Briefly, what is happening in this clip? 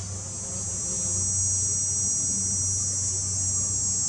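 Insects droning outdoors.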